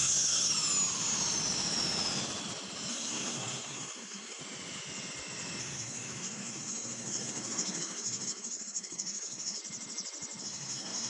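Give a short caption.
Erickson S-64 Aircrane's twin turboshaft engines whining steadily.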